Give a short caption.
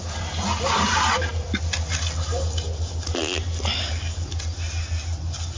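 Wet mortar squishing and scraping as a bare hand packs it into the joints between stones, over a steady low hum.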